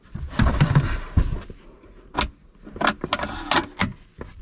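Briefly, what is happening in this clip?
Gear being handled inside a car cabin while the bed is set up: an uneven run of clicks, knocks and rustles, with a few heavier thuds.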